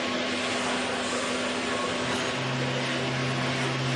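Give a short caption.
Euromac ZX CNC turret punch press and its pneumatic sheet loader running: a steady machine hiss and hum with no punch strokes.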